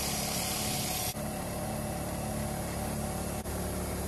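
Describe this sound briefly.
Bench grinder running with a wire wheel while a steel bolt held in locking pliers is pressed against the bristles to scour its threads: a steady motor hum under a harsh, hissing scrub.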